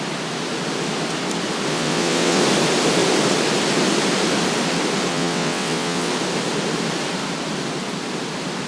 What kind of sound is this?
Sound effects > Natural elements and explosions
gusts on coniferous tree 2
britany, pine, coniferous, gusts